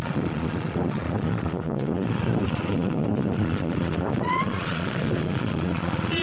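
Wind buffeting the microphone on a moving motorcycle, over the bike's engine and tyre noise on a wet road. A short horn beep sounds near the end.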